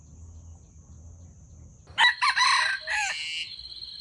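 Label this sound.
rooster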